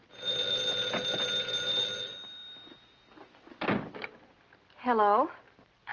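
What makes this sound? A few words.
bell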